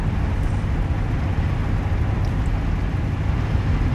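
Steady low rumble of outdoor background noise, with no other distinct sound.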